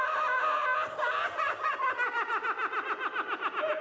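A performer's voice holding a high, steady cry, which breaks about a second in into a long, fast cackling laugh made of many short pulses, each falling in pitch.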